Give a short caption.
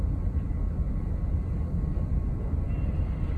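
Room tone without speech: a steady low rumble.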